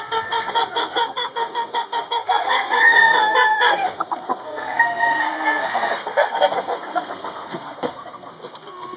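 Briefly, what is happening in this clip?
Sweater-Kelso gamefowl crowing several times, mixed with clucking.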